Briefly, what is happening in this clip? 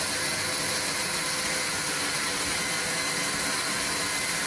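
Sawmill band saw running and ripping a log into planks: a steady machine drone with a high hiss of the blade cutting through the wood.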